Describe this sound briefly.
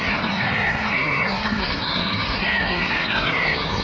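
Steady rush of a waterfall, with small birds chirping and twittering over it in quick short calls throughout.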